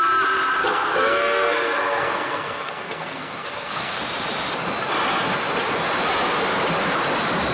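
South Australian Railways Rx-class steam locomotive sounding its whistle, a held chord of several notes broken briefly about a second in and stopping about two seconds in. From about four seconds in, the noise of the approaching locomotive and train swells as it draws close.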